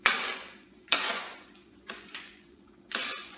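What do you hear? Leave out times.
About six irregular sharp knocks and clatters of cooking utensils and dishes being handled, over a steady low hum.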